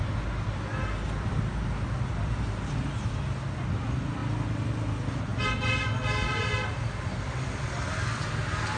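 Steady road-traffic rumble of passing vehicles, with a vehicle horn sounding once for about a second, around five and a half seconds in.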